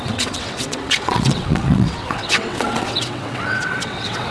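Tennis rally on a hard court: sharp knocks of the ball off the strings and bouncing on the court, a hit every second or so, the loudest a little after a second in.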